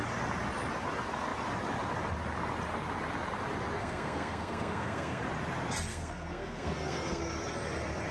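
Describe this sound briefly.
City street traffic noise: double-decker bus engines running close by and passing vehicles, a steady low hum under a constant wash of road noise.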